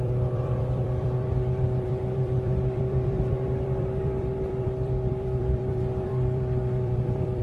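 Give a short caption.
Motorboat engine running at a steady speed with a constant drone over water and wind noise.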